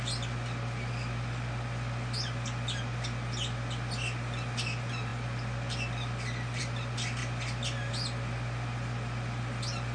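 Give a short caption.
A caged pet bird chattering.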